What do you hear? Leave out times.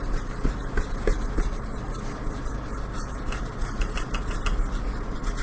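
Flat paintbrush scrubbing acrylic paint onto a board: a dry, scratchy rubbing of repeated back-and-forth strokes.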